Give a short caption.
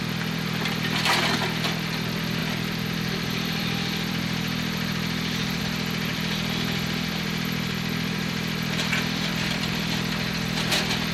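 Kubota U15-3 mini excavator's three-cylinder diesel engine running steadily while the machine digs, with scattered knocks and scrapes of bucket and stones.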